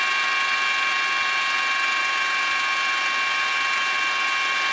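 Steady whine of a news helicopter's turbine engine heard from on board: several high, unchanging tones over an even noise.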